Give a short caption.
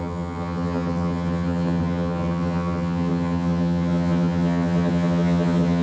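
Caterpillar C13 ACERT diesel engine of a 2009 NABI 40-SFW transit bus, heard from the rear seats while the bus is under way.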